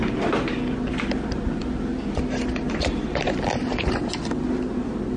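Apartment entry door being opened by hand: scattered clicks and knocks from the latch and lock hardware over a steady low hum.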